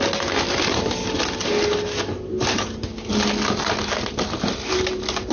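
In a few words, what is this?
cling wrap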